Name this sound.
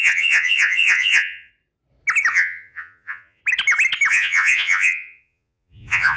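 bulbul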